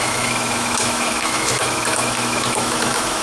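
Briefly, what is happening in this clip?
Computer keyboard keys tapped at an irregular, unhurried pace, a dozen or so separate keystrokes: typing a name for a new folder.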